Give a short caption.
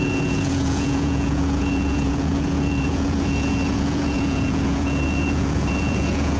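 Diesel engines of a Sumitomo asphalt paver and a dump truck running steadily.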